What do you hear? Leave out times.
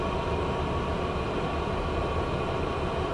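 Steady cockpit noise of a business jet taxiing with its turbofan engines at idle, an even rumble and hiss with faint steady whine tones.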